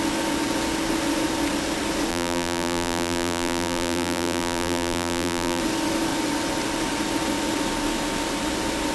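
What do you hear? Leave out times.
Steady room noise: a low hum with an even hiss, unchanging throughout, with no distinct taps or other events.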